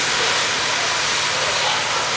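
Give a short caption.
A large mass of burning safety matches flaring together, giving a steady rushing hiss of flame.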